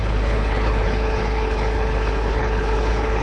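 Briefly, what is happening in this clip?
McCormick MTX150's 6.8-litre six-cylinder diesel running steadily under load while its McConnel hedge cutter's flail head works the hedge.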